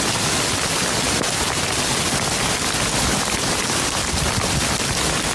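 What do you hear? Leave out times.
Rain falling: a steady hiss dotted with small drop ticks.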